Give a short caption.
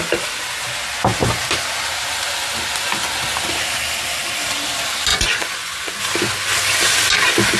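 Meat sizzling as it fries in a cast-iron pot, a steady hiss that grows a little louder, while a metal spoon stirs it with sharp scrapes and knocks against the pot.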